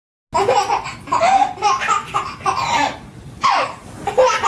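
Baby laughing in repeated bursts of giggles, starting suddenly about half a second in.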